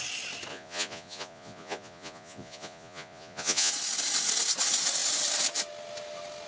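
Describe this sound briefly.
Electric arc welding on steel.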